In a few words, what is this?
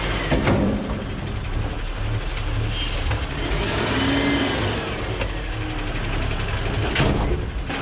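truck engine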